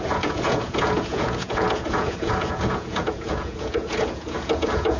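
Hand screwdriver driving screws into the sheet-metal chassis of a Takagi tankless water heater, with faint, irregular clicks and scrapes of metal.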